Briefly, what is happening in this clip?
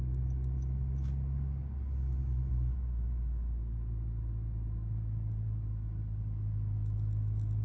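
9th-generation Honda Civic Si's 2.4-litre four-cylinder with an aftermarket downpipe and exhaust, heard from inside the cabin on the move: a steady low drone.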